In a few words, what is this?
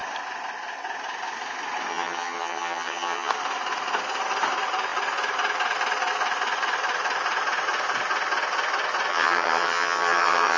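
fire engine siren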